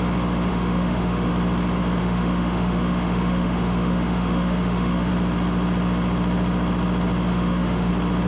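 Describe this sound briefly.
Kaeser SK 15 15 HP rotary screw air compressor running steadily: a loud, even hum with a strong low tone and no change in pitch or level.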